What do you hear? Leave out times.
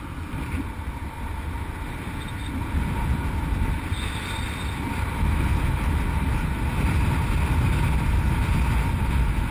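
Airflow buffeting the microphone of an action camera on a paraglider in flight.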